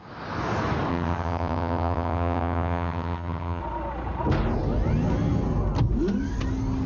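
Car driving along a road, its engine and tyre noise swelling up from silence and then running steadily. A steady whir joins in over the last couple of seconds.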